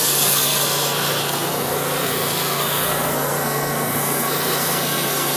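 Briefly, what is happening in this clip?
Sewer jetter running at pressure: a steady engine drone with a constant rushing hiss of high-pressure water from a quarter-inch Warthog rotating nozzle jetting inside a 3-inch roof vent stack.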